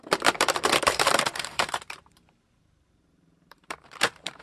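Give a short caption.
A car tyre crushing a plastic toy jeep.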